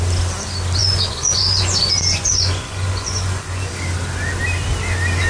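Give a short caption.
Birds chirping and calling on and off over a low steady rumble.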